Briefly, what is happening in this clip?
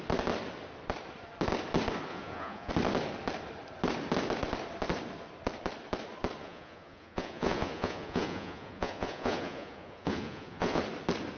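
Fireworks display: aerial shells bursting one after another in quick, irregular succession, many sharp bangs, some in rapid clusters.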